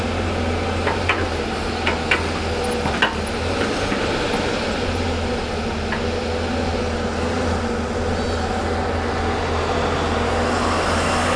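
Hyundai crawler excavator's diesel engine running steadily under load as it digs the trench, a constant deep hum. A few short knocks come between about a half and three and a half seconds in.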